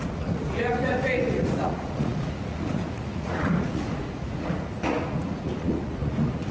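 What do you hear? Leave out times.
Hoofbeats of a horse moving at a trot or canter on the sand footing of an indoor arena, with a voice talking at times.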